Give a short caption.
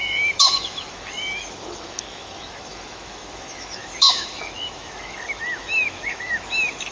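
Small birds chirping and singing in the background.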